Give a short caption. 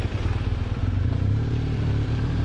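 BMW R1200RT's flat-twin engine running under way, its pitch rising and falling several times as the bike speeds up and slows down.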